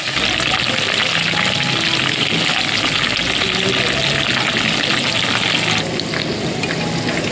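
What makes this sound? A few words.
deep frying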